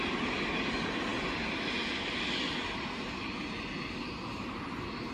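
Loud, steady jet roar from a four-engine Airbus A380 at takeoff power, rolling down the runway for departure.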